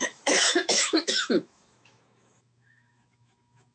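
A person coughing: a short hack just after the start, then a quick run of about four coughs over a little more than a second.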